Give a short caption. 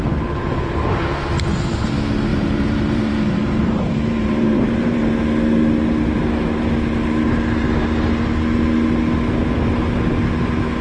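Enduro dirt-bike engine running at a steady pitch.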